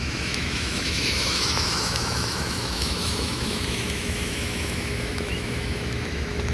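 Steady rain hissing, with a louder hiss that swells about a second in and fades over the next few seconds.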